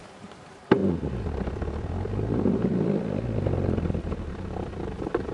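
Canon PowerShot SX60 HS's built-in zoom motor running as the lens zooms in: a click about a second in, then a steady low hum that fades near the end.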